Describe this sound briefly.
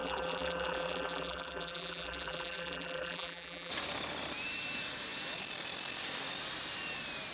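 Steady machinery hum with mechanical clatter from rescue work in collapsed-building rubble.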